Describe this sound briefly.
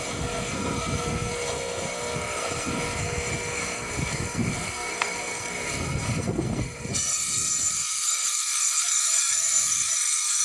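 Harbor Freight tile saw running with a steady motor whine while its blade cuts rock.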